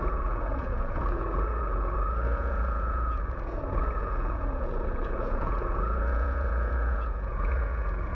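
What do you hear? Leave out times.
Kawasaki Ninja 250 FI's parallel-twin engine running in slow traffic.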